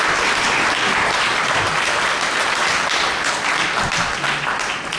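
Audience applauding, dense clapping that thins out and fades near the end.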